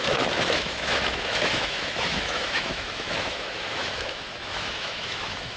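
Snowshoes crunching through snow, with a loaded pulk sled sliding along behind, in a rapid uneven string of crunches that fade as the walker moves away.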